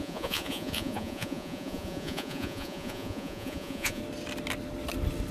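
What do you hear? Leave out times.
Scattered light clicks and taps of plastic stacking stakes and composite boards being handled, over a faint steady hum.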